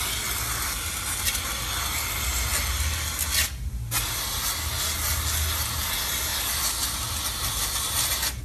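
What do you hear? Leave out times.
Aerosol can of foaming air-conditioner coil cleaner spraying onto the cooling fins in long hissing bursts.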